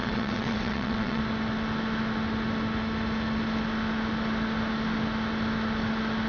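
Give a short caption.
Electric outrunner motor and 8x6 propeller of a Bixler 1.1 foam RC plane running at a steady throttle, a constant unchanging drone, with wind rushing over the onboard camera.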